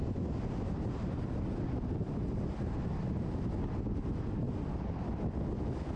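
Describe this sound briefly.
Steady low rumble of a car driving, road noise mixed with wind on the microphone.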